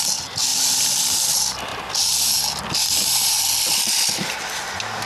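Screwdriver turning a mounting screw into a GFCI outlet's strap, in four scraping turns of about a second each with short pauses between.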